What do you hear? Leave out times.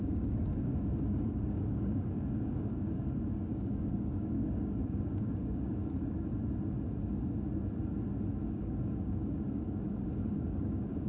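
Steady jet-airliner cabin noise inside a Boeing 737-800.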